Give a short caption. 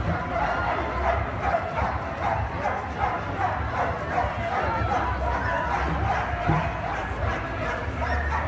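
Flyball dogs barking excitedly over the steady chatter and shouts of a crowd.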